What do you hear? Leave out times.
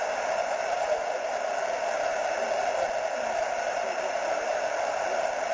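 Steady hiss from an amateur radio receiver, a band of noise strongest in the lower middle of the voice range, with no clear signal standing out.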